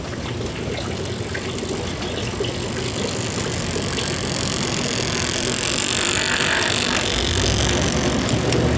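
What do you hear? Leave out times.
G-scale model diesel locomotive and hopper cars rolling along garden railway track, a steady rolling clatter of wheels on rail.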